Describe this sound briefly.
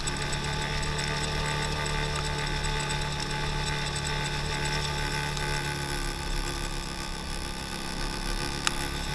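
Engine of a 2x2 all-wheel-drive motorcycle running at a steady speed under way, a constant note that barely changes in pitch.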